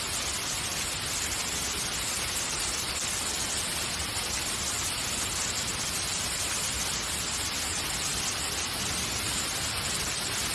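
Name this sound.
background noise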